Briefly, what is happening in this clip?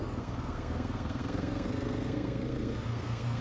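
Husqvarna 701 Enduro's single-cylinder four-stroke engine running under load as the bike is ridden on a rough dirt track, its revs rising and falling with the throttle and gear changes.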